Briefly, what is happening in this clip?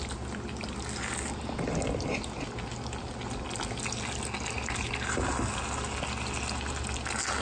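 Thick cream sauce of a Cajun penne pasta bubbling and squelching in a skillet as it is stirred with a silicone spatula, a soft wet smacking. A few sharper clicks stand out.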